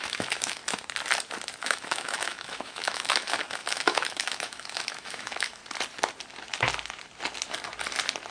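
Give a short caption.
Grey plastic mailer package crinkling and rustling as it is handled and opened by hand.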